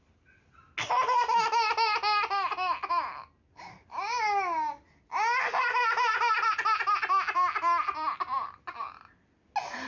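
Toddler boy laughing in two long bouts of rapid, high-pitched giggles, with a short falling squeal between them.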